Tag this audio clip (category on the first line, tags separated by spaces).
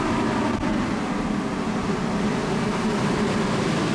Soundscapes > Urban
urban ventilation ventilator